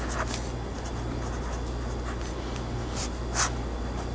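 Felt-tip pen writing numbers on lined notebook paper: faint, short scratches of the pen tip on the page, one stroke a little louder near the end. A low steady hum runs underneath.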